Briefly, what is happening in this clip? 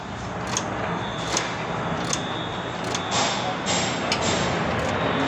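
Vehicle noise.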